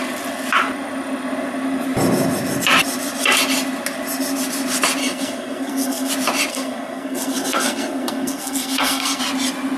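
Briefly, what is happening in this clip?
Kitchen food-prep sounds: scattered clinks and knocks of utensils against dishes and a wooden cutting board, with a knife slicing a tomato on the board.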